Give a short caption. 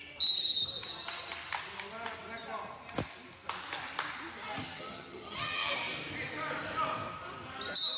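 Basketball game in an echoing gym: the ball bouncing on the hardwood floor while players and spectators shout indistinctly.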